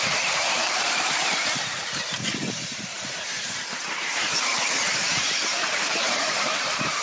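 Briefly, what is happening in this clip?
1:10 scale 4WD electric off-road RC buggies racing on a dirt track.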